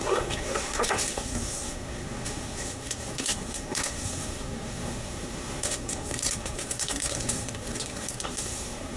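Scattered light clicks and taps in small clusters as fingers pick small squares of cheese off a wooden cutting board and set them down on a parchment-paper tray, the busiest run coming in the second half.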